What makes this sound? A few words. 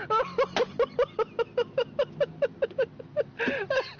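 laughter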